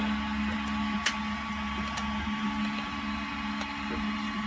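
3D-printed plastic wheel parts being handled and fitted together: one sharp click about a second in and a few faint ticks, over a steady low hum.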